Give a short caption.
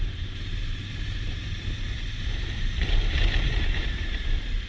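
Wind rushing over the microphone at road speed on a Honda Africa Twin CRF1000L.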